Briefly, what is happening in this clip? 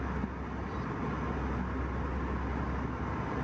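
Steady cabin noise of an Airbus A320 airliner in cruise: a deep rumble under a constant rush of air.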